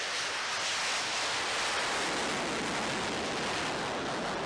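Loud, steady jet roar of an F-35A's single Pratt & Whitney F135 turbofan as the fighter climbs out after takeoff. The roar starts abruptly a moment in and cuts off sharply near the end.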